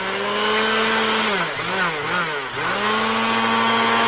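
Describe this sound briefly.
Electric hand mixer motor switching on and whining at a steady high speed.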